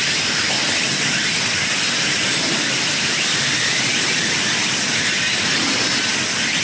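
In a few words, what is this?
insects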